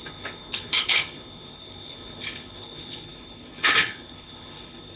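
A stirring utensil knocking against a nonstick pan while mixing thick ragi pudding: two quick clinks about a second in, a faint one midway, and a louder one near the end.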